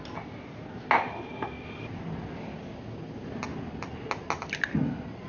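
A glass bowl is struck once about a second in and rings briefly. Near the end, an egg is cracked with a cluster of sharp taps and its contents drop into the empty glass bowl.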